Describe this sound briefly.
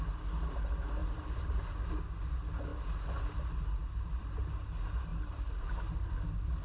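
Wind rumbling steadily on the microphone over water rushing past the hull of a sailboat under way.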